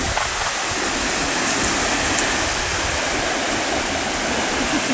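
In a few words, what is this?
ambient noise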